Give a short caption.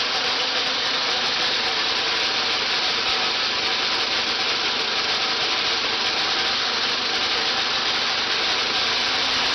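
Homemade three-cylinder radial engine built from Briggs & Stratton parts, running loud and rough at high revs.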